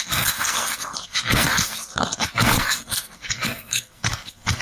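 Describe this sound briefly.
Wooden ear-cleaning sticks with fluffy goose-feather and cotton tips poking and scraping inside a hole in a styrofoam block, close up, making irregular crunching and crackling strokes.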